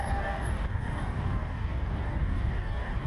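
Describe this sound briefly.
Wind buffeting the action camera's microphone while riding a bicycle downhill: a loud, low, rumbling rush that rises and falls with speed, easing off briefly a few times.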